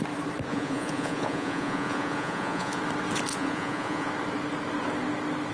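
Steady mechanical room hum, with a few sharp light taps: the sharpest just under half a second in and a pair more about three seconds in.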